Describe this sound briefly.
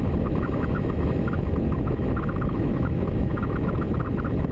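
Motorcycle on the move at a steady pace: engine and road noise, loud and unbroken throughout.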